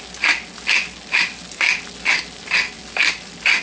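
Wooden pepper mill grinding black pepper, one short grind with each twist, about two a second in an even rhythm.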